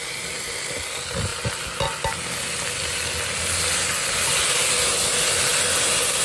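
Potatoes, dried buffalo meat and fresh tomatoes sizzling in hot oil in a metal pot as they are stirred with a metal ladle, with two sharp knocks against the pot about one and a half seconds in. The sizzle grows louder in the second half.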